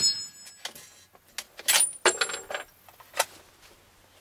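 The tail of a suppressed bolt-action rifle shot, with a high metallic ring from the steel target. About two seconds in, the bolt is worked: sharp metallic clicks and the clink of the ejected brass case, with another click near the end.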